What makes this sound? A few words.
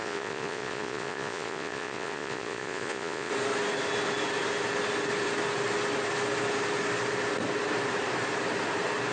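nail gun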